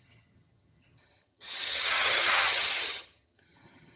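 A man blowing one long hard breath into a latex balloon to inflate it: a loud rushing hiss lasting about a second and a half.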